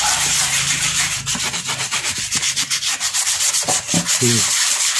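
Wet sandpaper rubbed by hand in quick repeated strokes over the plastic seat of a monoblock chair, scratchy and continuous, wet-sanding off the chalky, powdery weathered top layer.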